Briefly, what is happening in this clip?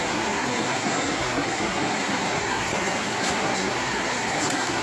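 Shallow, rocky river running in riffles, a steady rushing of water.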